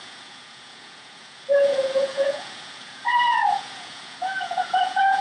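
Three short wordless vocal sounds: a held note, then a falling note, then a quick run of short notes.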